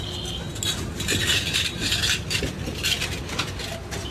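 Stainless-steel kulfi moulds clinking and rattling against one another as they are picked out of a crate full of them by hand, in quick irregular clinks.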